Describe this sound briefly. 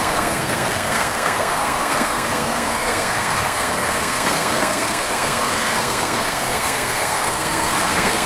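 Model railway trains running around a layout's track, one of them a high-speed train model with a yellow nose: a steady running noise from the motors and wheels.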